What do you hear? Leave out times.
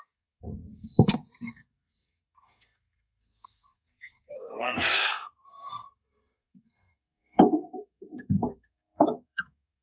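Scattered clicks and knocks of hand work on a G37 convertible's top flap mechanism.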